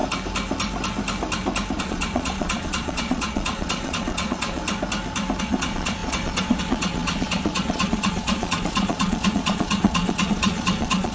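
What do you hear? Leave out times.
Small puffed-snack extruder running steadily.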